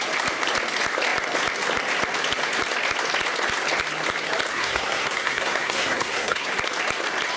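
A crowd applauding: many hands clapping steadily and densely.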